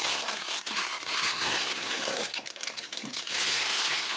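Parchment paper crinkling and rustling as a freshly baked sourdough loaf is lifted out of a cast iron Dutch oven by the paper and set on a wire cooling rack, louder near the end.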